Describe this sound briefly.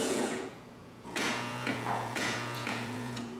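Saeco Royal superautomatic espresso machine starting a shot.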